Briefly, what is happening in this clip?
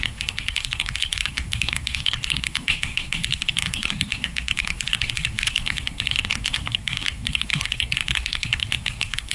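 Continuous typing on a Matrix Labs 8XV 2.0 Additional mechanical keyboard with a full polycarbonate plate, lubed Butter Brown switches and GMK Oblivion keycaps: a dense stream of keystroke clacks with a few brief pauses.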